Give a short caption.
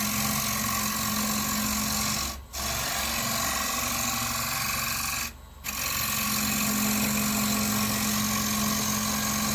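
Wood lathe spinning an ash bowl blank while a carbide turning tool cuts into it: a loud, rough cutting and scraping over the steady hum of the lathe. The sound breaks off briefly several times.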